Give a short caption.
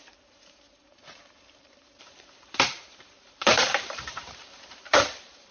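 Bamboo stems being chopped with a blade.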